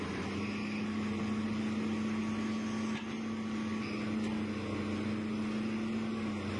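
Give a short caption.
Heavy diesel engines running steadily, an excavator's among them.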